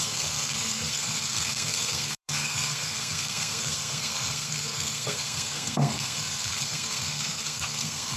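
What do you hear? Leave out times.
Fried rice sizzling in an aluminium wok while a metal spatula stirs and scrapes through it, with many small scraping clicks over a steady hiss.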